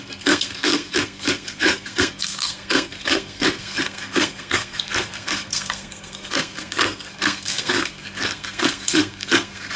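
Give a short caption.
Hard clear ice being crunched between the teeth close to the microphone.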